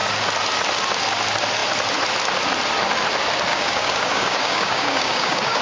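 S gauge model freight cars rolling past close by: a steady clatter of wheels on the track.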